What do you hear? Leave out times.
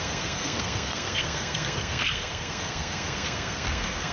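Steady rushing noise on a rainforest trail, with scattered short rustles and footfalls as people in rain jackets walk along it.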